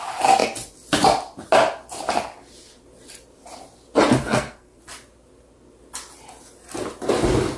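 Handling noises of wreath-making on a table: irregular rustles and brushing of artificial pine picks and grapevine, with a few sharp clicks and knocks. A longer, fuller rustle and knock near the end as the red cutout truck sign is laid onto the wreath.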